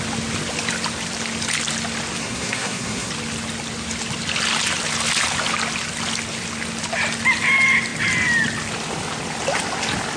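A steady low hum with a constant drone and water wash from a large container ship passing close by on the river. About seven seconds in, a short bird call lasting about a second and a half rises above it.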